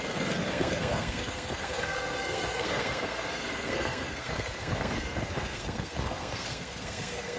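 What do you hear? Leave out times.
Airbus H130 helicopter with its ducted Fenestron tail rotor lifting off and climbing away overhead.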